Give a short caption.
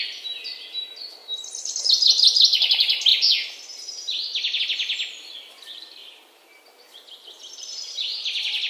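Songbird singing outdoors.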